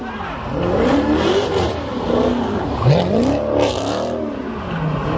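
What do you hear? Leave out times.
Car engine revving hard over and over.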